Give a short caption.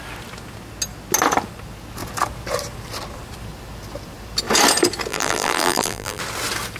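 Hand ratchet wrench clicking in short strokes as a 10 mm fastener is turned.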